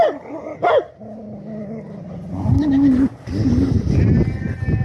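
Dog barking: two sharp barks in the first second, followed by quieter, mixed sounds.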